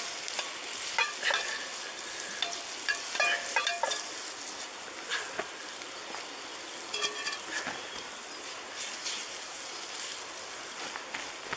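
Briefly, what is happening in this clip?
Bacon fat sizzling in a frying pan over a wood fire.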